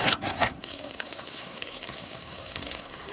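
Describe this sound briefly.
Bacon sizzling and spitting in hot fat on a griddle plate, a dense crackling hiss full of fine pops.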